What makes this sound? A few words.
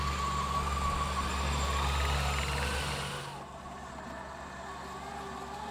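aircraft engine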